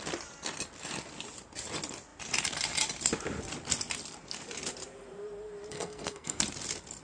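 Loose plastic Lego Bionicle parts clicking and clattering against each other as a hand rummages through the pile, in quick irregular clicks.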